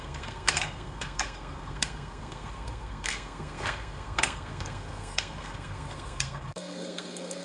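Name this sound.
hand tool handling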